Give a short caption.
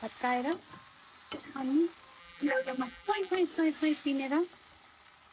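Tomato pieces sizzling as they fry in oil in a steel karahi, stirred with a steel ladle in repeated short strokes that scrape the pan with a squeaky pitched sound.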